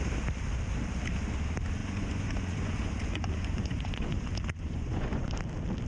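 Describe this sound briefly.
Motorcycle riding in heavy rain, with wind buffeting the microphone, rain and road spray over the engine running.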